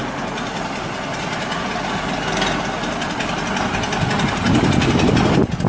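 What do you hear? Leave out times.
Narrow-gauge steam locomotive moving on the station tracks.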